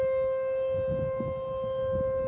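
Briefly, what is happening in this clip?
Outdoor warning siren holding one steady tone.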